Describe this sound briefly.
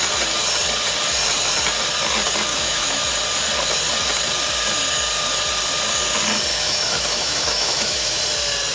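Electric hand mixer running steadily, its beaters whipping egg whites and sugar into meringue; a steady motor whine under the whisking.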